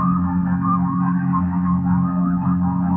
Bartlett, CA, USA - Coyotes Howling with Aeolian Harp in Background
Metabolic Studio Sonic Division Archives:
Recording of a coyotes howling outside abandoned factory next to a large silo turned into an Aeolian Harp. Background droning tones are the harp itself which is a series of metal strings running along side the outside of silo. Two microphones are placed in abandoned factory and near the aeolian harp/silo